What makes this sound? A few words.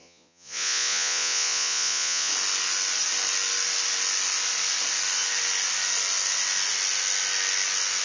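hair clippers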